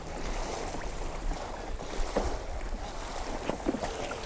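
Water rushing and splashing along the hull of a Hobie Mirage Lynx pedal kayak under way at speed, with wind buffeting the microphone.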